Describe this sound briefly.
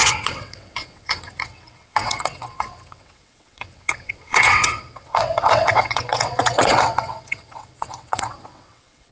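Young macaques chewing broccoli and carrot.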